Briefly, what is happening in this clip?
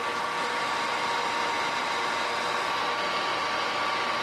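Brown & Sharpe surface grinder running, its wheel grinding the magnetic chuck as the table is traversed by hand.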